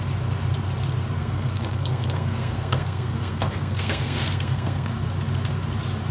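Yaki-manju being grilled and handled: faint clicks and light crackling over a steady low hum, with a brief hiss about four seconds in.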